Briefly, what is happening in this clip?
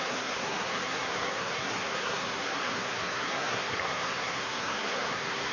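Water of a small rocky creek rushing and cascading over boulders.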